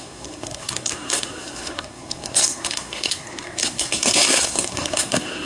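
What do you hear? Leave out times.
Foil wrapper of a Panini Prizm football card pack crinkling and tearing as gloved hands open it.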